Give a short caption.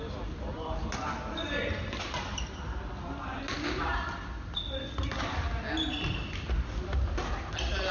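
Badminton rackets hitting a shuttlecock in rallies: sharp clicks at irregular intervals, echoing in a large sports hall, with people's voices chattering throughout.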